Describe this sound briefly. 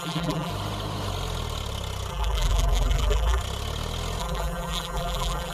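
Swaraj 744 FE tractor's three-cylinder diesel engine running loud and steady close up.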